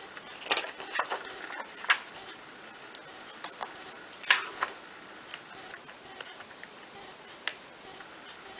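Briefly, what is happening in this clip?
Small parchment-craft scissors snipping through perforated parchment paper: irregular sharp little clicks as the blades close, some alone and some in quick clusters.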